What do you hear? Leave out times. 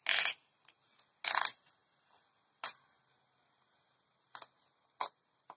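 Inline skate buckles and straps being fastened by hand: about seven short rasps and clicks.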